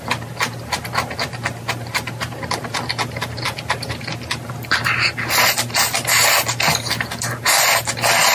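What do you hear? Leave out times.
A person eating bean-sprout ramyeon.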